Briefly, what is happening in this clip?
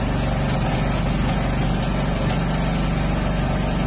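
Small engine aboard a motorized outrigger fishing boat running steadily at an unchanging speed.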